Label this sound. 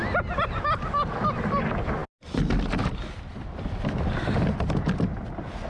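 kayak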